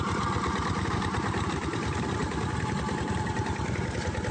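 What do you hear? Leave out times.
Kubota two-wheel walking tractor's engine running steadily under load as it drags cage wheels and a disc plough through wet paddy mud.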